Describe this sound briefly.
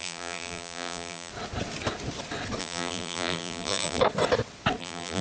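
Scattered clicks and knocks of a metal stabilizer-bar bushing clamp being handled and fitted over the rubber bushing on the car's underside.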